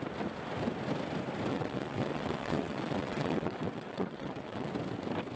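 Gusty wind buffeting the microphone, over the steady rushing of a Boeing 737-800's jet engines as the airliner rolls down the runway after landing.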